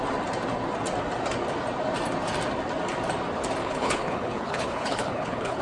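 MTH O-scale R62A model subway train running: a steady running noise with frequent sharp, irregular clicks.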